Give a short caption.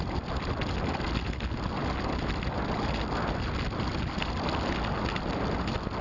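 Mountain bike riding fast downhill over packed snow, its tyres and frame rumbling, with wind buffeting the camera's microphone. The noise stays steady and loud throughout.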